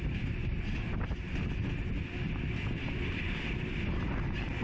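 Steady rumble of a moving steam museum train coach heard from its open window, with heavy wind buffeting the microphone and a few light clicks.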